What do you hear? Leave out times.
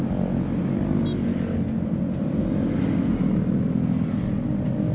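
A stream of scooters and motorcycles riding past one after another, their engines running in an overlapping, steady sound whose pitch rises and falls as each bike goes by.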